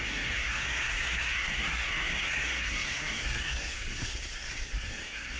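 Skis sliding over groomed snow in a steady hiss, with wind rumbling low and unevenly on the GoPro's microphone.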